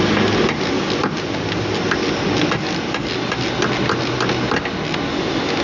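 A series of sharp, irregular metallic clicks, roughly one to three a second, from a ratcheting hand tool as the ignition coil hold-down screws are run down and torqued. A steady shop fan hums underneath.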